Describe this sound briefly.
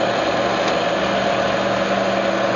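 Metal lathe running steadily, its spinning chuck and shaft under a turning cut: a constant machine hum with several steady tones over an even noise.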